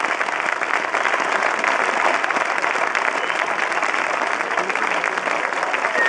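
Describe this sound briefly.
Audience applauding steadily throughout.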